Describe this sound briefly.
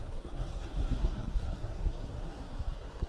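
Riding an e-bike in the rain: wind rumble on the microphone over a steady hiss of tyres on a wet road.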